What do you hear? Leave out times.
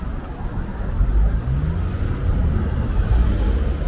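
Road traffic at a busy city intersection: car engines and tyres passing in a steady low rumble.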